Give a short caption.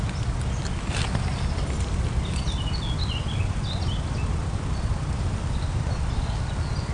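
Steady low rumble of wind on the microphone, with small birds chirping and twittering on and off in the background and a few light handling clicks.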